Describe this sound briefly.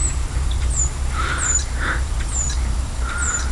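Birds calling.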